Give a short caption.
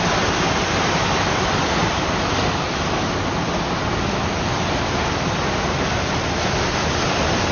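Ocean surf breaking on a beach.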